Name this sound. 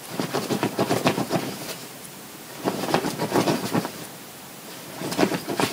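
dog scratching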